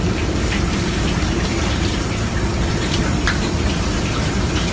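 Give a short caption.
Tap water running steadily onto a plastic cutting board as a squid is rinsed and rubbed by hand, with a few short knocks.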